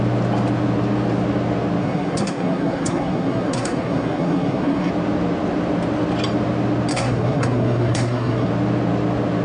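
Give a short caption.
Small wrench and steel rod-cap bolts on a Maytag 92 engine's connecting rod clicking as the cap is tightened onto the crankshaft: about a dozen sharp, irregular metallic clicks.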